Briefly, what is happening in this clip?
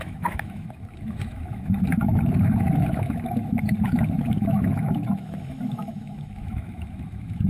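Scuba entry into the sea: sharp splashes and knocks.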